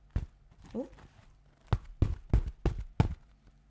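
Knuckles knocking about half a dozen times in quick succession on a vintage velvet half hat, like knocking on a door; the hat is so stiff because of its very stiff lining.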